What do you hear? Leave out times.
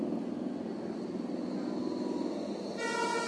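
Street traffic noise.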